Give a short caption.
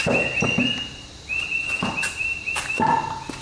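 Footsteps and knocks of steel gearbox parts, the reverse idler and its shaft, being carried and set down on a workbench.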